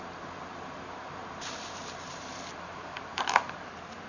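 Kitchen food-prep handling sounds: a soft hiss in the second second, a few sharp clicks about three and a half seconds in, then a dense crackling rustle near the end.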